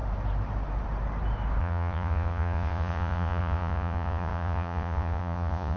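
Steady outdoor background noise, a low rumble with a hiss over it, with a few faint, short bird calls.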